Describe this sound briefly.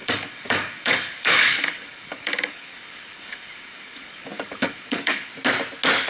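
Hammer tapping a small pin into the plastic end fitting of a tube, setting it home. Sharp taps come in two runs.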